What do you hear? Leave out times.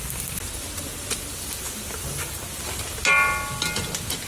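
Beef meatballs and sausages deep-frying in hot oil: a steady sizzle full of sharp crackling pops. A chicken gives a few short calls over it.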